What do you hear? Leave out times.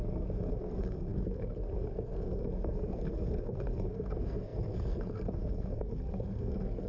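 Steady loud rumble of wind on the microphone and tyres on rough ground while riding a cyclocross bike off-road.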